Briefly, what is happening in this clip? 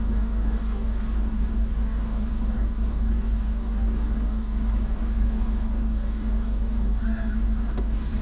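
Car engine running with a steady hum and low rumble, heard from inside the car.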